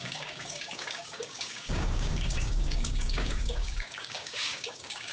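Water from a leaking roof dripping and splashing into plastic buckets and basins, with many small irregular drips. A louder low rumble runs for about two seconds in the middle.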